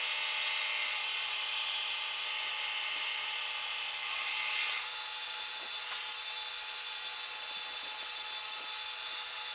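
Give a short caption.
Insert face mill on a vertical milling machine taking a facing pass across the base of a dividing-head tailstock: the spindle runs steadily with a high whine and cutting noise.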